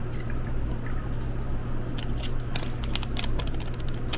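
Plastic-foil sachet of pH 7.0 calibration solution crinkling as it is squeezed out into a small glass, a run of small crackles and clicks that grows thicker about halfway through.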